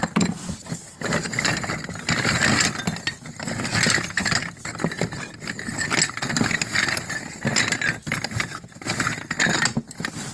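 Small unglazed clay cups rattling, scraping and clinking against one another as a hand stirs through a box heaped with them: a continuous, uneven clatter.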